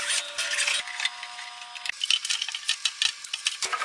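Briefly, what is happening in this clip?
Handling noise as a conveyor belt and a sheet of belt material are pulled, flexed and slid against a galvanised sheet-metal trough: rubbing and scraping with many small clattering clicks.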